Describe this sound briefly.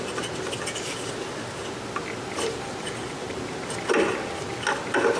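Scattered clicks, taps and light scraping of metal and plastic parts being worked loose as the cover comes off the combustion-air blower of an Espar D5WSC coolant heater.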